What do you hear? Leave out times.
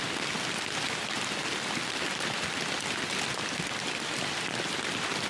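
Light rain pattering steadily, with many scattered sharp ticks of single drops.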